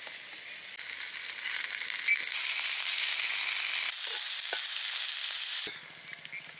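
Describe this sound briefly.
Food sizzling in a cast-iron skillet over an open fire: a crackling hiss with scattered pops, swelling and dropping abruptly several times.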